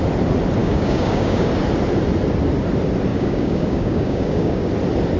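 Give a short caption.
Sea waves breaking and washing on a rocky shore: a steady low rush of surf that swells gently now and then, with wind buffeting the microphone.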